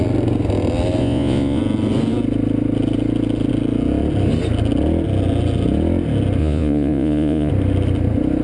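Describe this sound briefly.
Dirt bike engine running under way as the bike is ridden, heard from on the bike; its pitch rises and falls with the throttle.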